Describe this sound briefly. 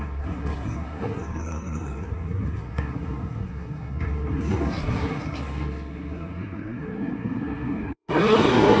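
Heil Rapid Rail automated side-loader garbage truck running at the curb. Its diesel engine and hydraulics drone steadily with a held whine.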